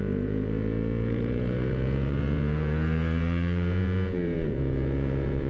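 Yamaha motorcycle engine pulling hard in gear, its pitch rising steadily. About three and a half seconds in it drops sharply at an upshift, then pulls on.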